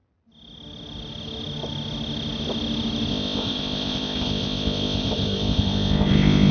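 Bush ambience fading in from silence: a steady high insect trill over a faint low hum.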